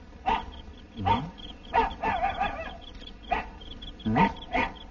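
Dog barking about six times at uneven intervals, over a steady high chirping.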